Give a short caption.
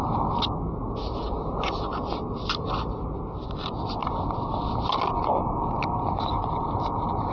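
Steady road and engine noise of a car being driven.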